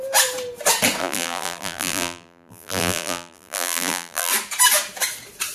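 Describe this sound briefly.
Long latex twisting balloon rubbed and squeezed between the hands, giving a run of repeated squeaks.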